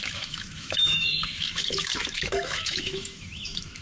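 Dishwater splashing and dripping in a shallow collapsible plastic tub as a bowl is washed and rinsed by hand, with a sharp knock near the end.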